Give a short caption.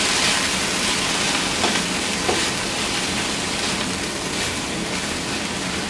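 Several sharp knocks on a skillet.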